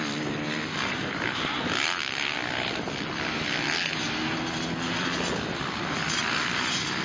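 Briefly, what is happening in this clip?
Several motocross bikes racing around a dirt track. Their engines rev up and down, the pitch rising and falling with throttle and gear changes, several engines overlapping throughout.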